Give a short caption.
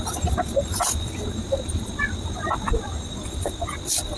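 Small terracotta pots and lids clicking and knocking lightly as they are handled, opened and set down on a concrete floor.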